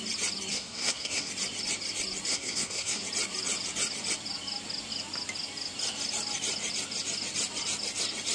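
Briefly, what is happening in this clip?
Hand file or rasp scraping a kenaung-wood keris hilt in runs of rapid strokes, with short pauses between runs.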